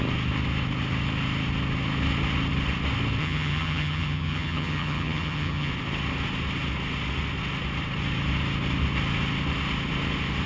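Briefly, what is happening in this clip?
V-twin cruiser motorcycle engine running at road speed under strong wind rush on the microphone. The engine note steps up and down a few times.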